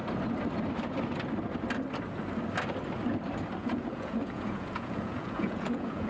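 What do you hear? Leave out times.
Steady engine and road rumble heard from inside the cabin of a vehicle driving on a dirt road.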